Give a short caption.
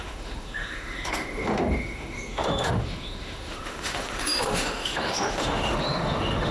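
Birds chirping.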